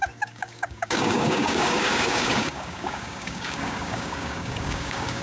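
A quick run of about nine short pitched notes, then about a second and a half of water splashing.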